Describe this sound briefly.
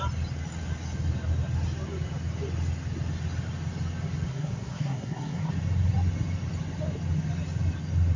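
Engine and road noise of a moving van heard from inside the cabin.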